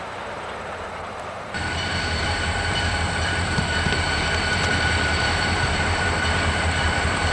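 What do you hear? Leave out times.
SOO Line diesel freight train passing: a steady low engine rumble with a thin high whine over it, and a few sharp clicks.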